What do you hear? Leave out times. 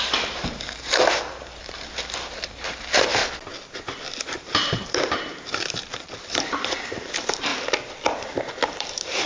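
Old crepe rubber sole residue on a Clarks Wallabee being torn off with needle-nose pliers and scraped off the leather with a knife: irregular sharp snaps and short tearing and scraping noises. The rubber has half-melted and is glued to the sole, so it comes away in small bits.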